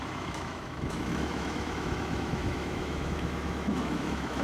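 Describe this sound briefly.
Linde H80D-01 forklift's diesel engine running at high revs.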